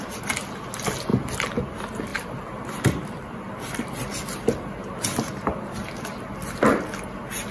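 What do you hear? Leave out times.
Chef's knife cutting and scraping against turkey leg bone and a plastic cutting board while the leg is deboned: scattered light clicks and knocks, with a few sharper ones.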